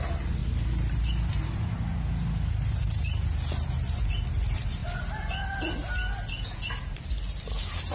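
Animal calls: short high chirps repeating, and one longer pitched call held for about a second a little past the middle, over a steady low rumble.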